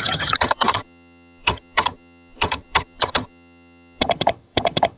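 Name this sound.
water dispenser tap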